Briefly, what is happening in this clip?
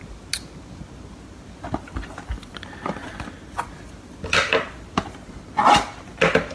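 A cardboard trading-card blaster box being handled and torn open by hand.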